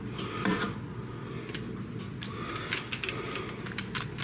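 Kitchen handling sounds from spoon and food work at a counter: scattered light clicks and ticks, with a sharp knock about half a second in and another just before the end.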